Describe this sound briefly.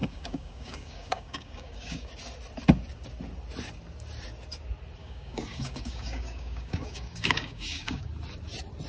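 Plastic air filter housing lid on a Ford Focus 1.0 EcoBoost being pressed and wiggled onto the housing so its edge seats in the groove: irregular clicks and knocks of plastic with rubbing and scraping between them.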